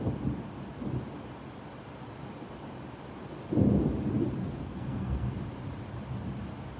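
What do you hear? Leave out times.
Steady heavy rain with thunder.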